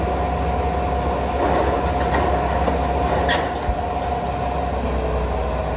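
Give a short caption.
Hitachi ZAXIS 225USR excavator running, its diesel engine humming steadily under a hydraulic whine that steps up and down in pitch several times as the boom and steel-cutter attachment move. Scattered sharp clanks and knocks.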